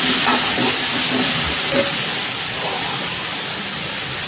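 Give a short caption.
Chickpeas and chopped vegetables sizzling in a kadai as a steel spoon stirs and tosses them. The spoon clicks and scrapes sharply against the pan again and again.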